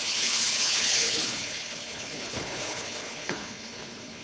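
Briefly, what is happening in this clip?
Laser seam welding machine working on 0.6 mm stainless steel sheet.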